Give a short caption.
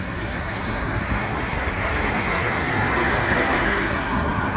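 Road traffic passing on a busy multi-lane road, a steady rush of tyres and engines.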